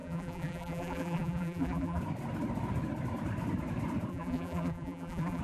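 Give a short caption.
Steady low rumbling background noise, like a running engine or distant traffic, with a faint steady hum.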